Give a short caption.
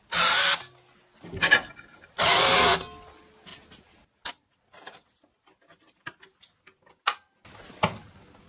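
Electric drill boring holes through steel flat bar.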